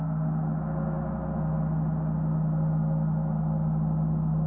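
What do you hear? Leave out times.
Large framed gong played continuously with a pair of mallets.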